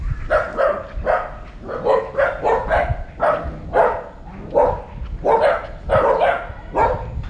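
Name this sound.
dog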